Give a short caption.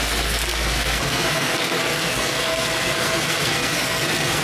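Inside a moving car in the rain: a steady hiss of rain and tyre noise.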